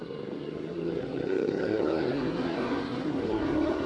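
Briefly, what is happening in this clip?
Triumph Street Scrambler's 900cc parallel-twin engine with a 270-degree crankshaft, through its stock exhaust, pulling away and accelerating.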